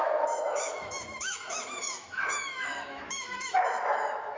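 A dog barking and whining in several quick runs of high-pitched yips.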